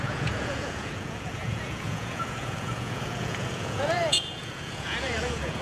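Road traffic: motor scooter and motorcycle engines running past at low speed, a steady low rumble, with scattered voices and a short call about four seconds in.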